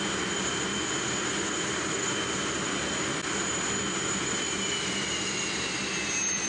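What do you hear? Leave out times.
English Electric Lightning F6's twin Rolls-Royce Avon turbojets running, a steady loud rush with a high whine.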